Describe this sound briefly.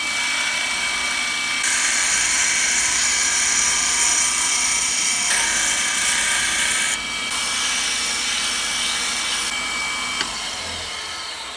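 Wood lathe running while a hand-held turning chisel cuts a spinning wooden blank down to a 12 mm dowel, a steady motor whine under the hiss and scrape of the cut, which changes as the tool moves along the wood.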